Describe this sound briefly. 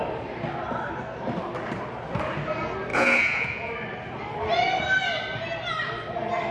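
Basketball bouncing on a hardwood gym court, with players' and spectators' voices throughout and the echo of a large gym.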